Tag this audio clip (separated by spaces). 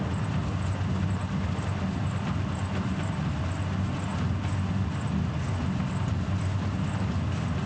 engine machinery compressor Operation pump Hum machine generator industrial water motor mechanical